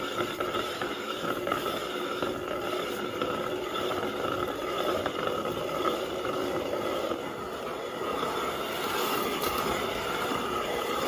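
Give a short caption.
Hand-turned stone quern (chakki) grinding roasted wheat coarsely.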